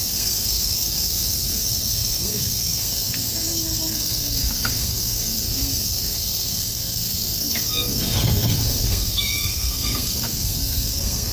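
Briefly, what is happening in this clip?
Night insects, crickets, chirping in a steady high-pitched chorus.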